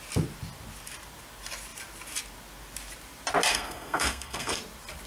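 Handling noise from the plastic frame of a disassembled toy quadcopter on a wooden table. There is a dull knock just under half a second in, then two sharp clicks about half a second apart near three and a half seconds in, with faint ticks between.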